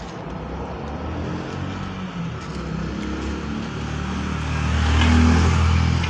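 A motorcycle passing on the road: its engine hum builds steadily, is loudest about five and a half seconds in, then begins to fade.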